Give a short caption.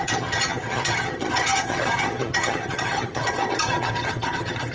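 Metal wire whisk stirring gravy in a nonstick saucepan: a quick, continuous run of light clicks and scrapes of wire against the pan, over a steady low hum.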